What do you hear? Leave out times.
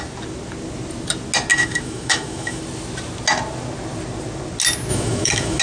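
Irregular small metallic clicks and clinks of a hand tool against the pushrod tubes and tappet block of a Harley-Davidson shovelhead engine.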